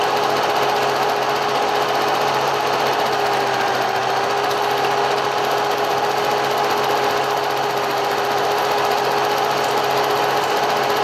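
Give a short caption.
Film projector running: a steady mechanical whirring with a constant hum that holds unchanged across the film's cuts.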